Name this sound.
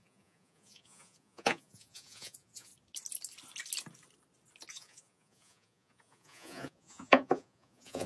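fish scaling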